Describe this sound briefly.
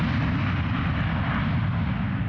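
Canadair Challenger 350's twin Honeywell HTF7350 turbofans spooling up to takeoff thrust.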